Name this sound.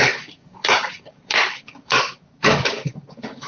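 clicks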